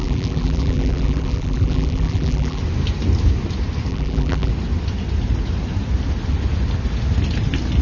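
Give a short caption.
Heavy rain falling in a thunderstorm over a steady low rumble of thunder, with scattered drips ticking close by.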